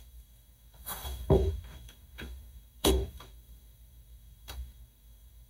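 Plastic LEGO pieces being handled and snapped together: two sharp clicks about a second and a half and three seconds in, with a brief rustle before the first and a few lighter taps afterwards.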